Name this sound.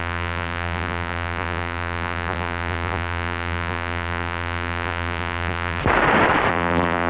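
film soundtrack hiss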